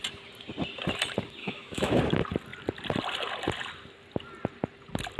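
Hands splashing and sloshing in shallow pond water while washing a bundle of rods: irregular small splashes and drips, busiest near the middle.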